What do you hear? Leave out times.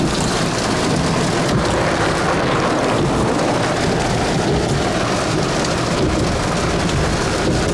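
Heavy downpour.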